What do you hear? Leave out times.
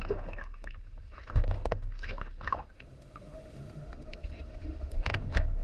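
A splash as the camera goes under the sea surface.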